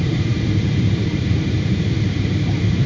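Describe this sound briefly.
Steady low cabin noise of a jet airliner on its descent to land, the engines and airflow heard from inside the passenger cabin.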